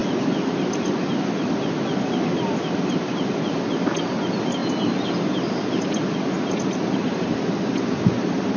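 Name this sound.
outdoor ambience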